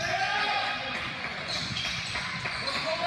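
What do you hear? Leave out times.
Live sound of a basketball game on a hardwood gym floor: the ball bouncing and players' and spectators' voices calling out, echoing in the hall.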